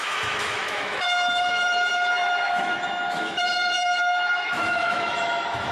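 Spectators' handheld horns blown in long, steady-pitched blasts: after about a second of crowd noise, one blast is held for about two and a half seconds, then after a short break another long blast follows.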